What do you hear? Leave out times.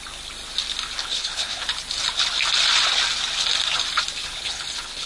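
Water splashing and dripping as African elephants drink at a waterhole, trunks drawing up water and spilling it back.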